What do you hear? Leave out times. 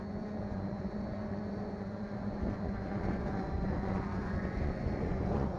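Multirotor drone's motors and propellers whining loudly during a descent, their pitch wavering slightly.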